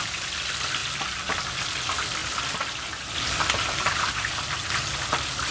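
Battered chicken pieces deep-frying in hot oil in a wide pan: a steady sizzle with scattered pops and crackles. The sound cuts off abruptly near the end.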